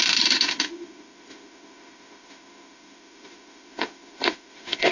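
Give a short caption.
Homemade cardboard prize wheel spinning.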